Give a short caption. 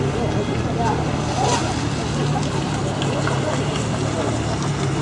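Indistinct voices talking in the background over a steady low hum.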